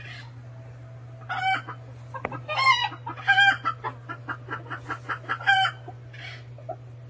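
Chicken clucking and squawking: a few drawn-out squawks with a quick run of clucks, about six a second, in between. A steady low hum runs underneath.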